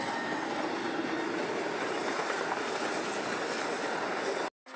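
Passenger train coaches rolling past on the track: a steady, loud noise of wheels on rails, which cuts off abruptly near the end.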